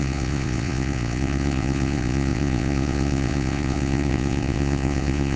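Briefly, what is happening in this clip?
Chevrolet Camaro cold start.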